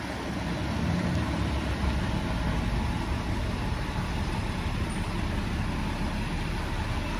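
Truck engines idling in a stalled traffic queue, a steady low engine sound with no changes in pace.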